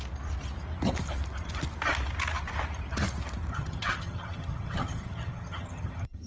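A small dog barking in short, sharp yaps, roughly one a second, over a steady low rumble. It all stops abruptly near the end.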